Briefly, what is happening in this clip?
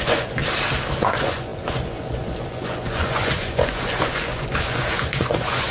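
Pieces of makayabu (salted fish) being tossed and rubbed by hand with powdered seasonings in a plastic mixing bowl.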